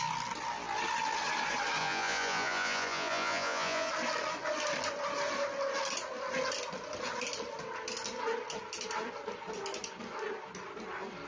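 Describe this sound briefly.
A Beyblade Burst spinning top whirring in a red plastic stadium. Its hum falls slowly and steadily in pitch as it loses speed, with scattered light clicks throughout.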